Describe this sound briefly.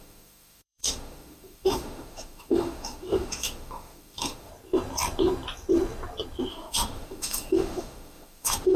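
A person chewing mouthfuls of hand-mixed white rice and chicken liver curry.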